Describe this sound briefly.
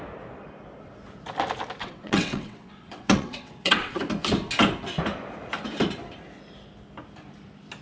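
Irregular metallic clanks and knocks of exhaust parts being handled and fitted: the AWE mufflers and band clamps going onto the exhaust pipes.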